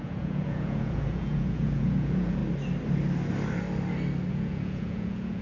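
A steady low engine hum, growing louder about half a second in and easing slightly toward the end.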